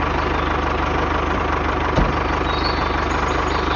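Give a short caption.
Tractor engine running steadily at idle.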